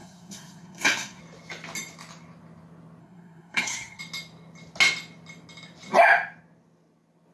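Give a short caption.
A puppy's paws knock and scrape again and again at the bottom drawer of a metal kitchen stove as it digs for a toy stuck underneath.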